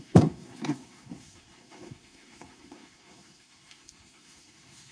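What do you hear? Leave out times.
SsangYong Rexton driver's door being opened.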